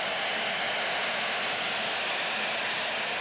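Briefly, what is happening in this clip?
Rolls-Royce Pegasus turbofan of an AV-8B Harrier running at high power while the jet flies slowly and hovers with its nozzles turned down. A loud, steady jet roar with a faint whine over it.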